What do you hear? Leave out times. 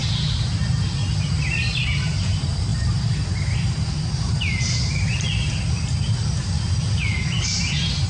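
Repeated short, high chirping calls, many sweeping downward, over a steady low rumble.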